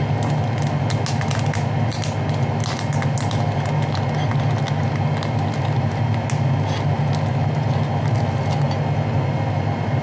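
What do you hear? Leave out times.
Steady low machine hum from a fan-driven kitchen appliance running throughout.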